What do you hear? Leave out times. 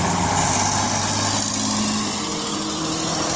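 Road traffic passing close by, including a double-decker bus.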